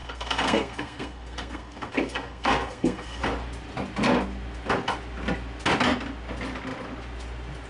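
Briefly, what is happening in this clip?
Bottles, jars and plastic containers being taken out of and moved around a refrigerator's door shelves and bins.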